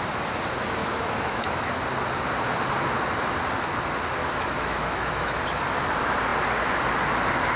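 Steady rush of passing street traffic, with no single vehicle standing out and a faint click about one and a half seconds in.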